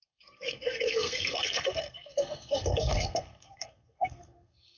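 Water poured from a bottle into a stainless steel camp cup, splashing and filling in two spells of a second or so each, followed by a couple of short drips.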